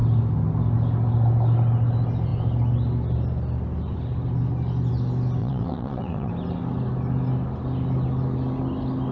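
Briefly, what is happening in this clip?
Outdoor ambience.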